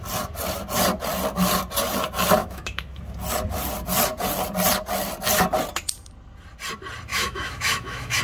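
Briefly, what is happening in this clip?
Hand saw cutting down into a block of ebony held in a vise, in quick, regular back-and-forth strokes with a few short pauses.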